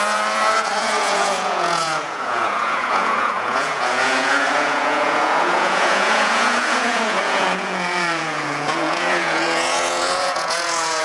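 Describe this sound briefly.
Rally car engines revving hard, the pitch climbing and dropping again and again through gear changes as the cars accelerate along the stage.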